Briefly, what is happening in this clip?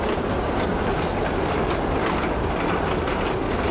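A train of wooden goods wagons rolling past on a 600 mm narrow-gauge line, with a steady rumble and the wheels clicking over the rail joints.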